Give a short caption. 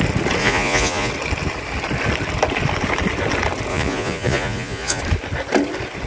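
Mountain bike climbing a loose gravel trail: the tyres crunch and rumble over stones while the frame and parts rattle.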